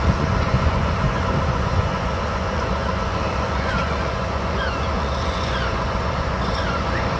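Steady low rumble of an idling vehicle engine with a steady hum. From about halfway in, a bird gives short falling chirps over it, once or twice a second.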